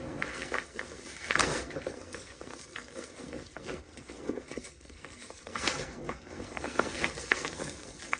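Hands crushing and squeezing dry re-formed cement clumps in a plastic bucket: irregular gritty crunching and crumbling, with louder crunches about one and a half seconds in and about five and a half seconds in.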